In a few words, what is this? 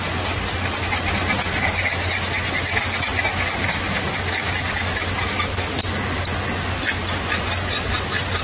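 brush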